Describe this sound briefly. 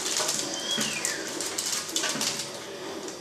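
Parchment paper rustling and light clicks as dried apple slices are picked off baking trays and dropped into a glass jar.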